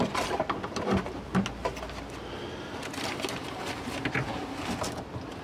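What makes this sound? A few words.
test leads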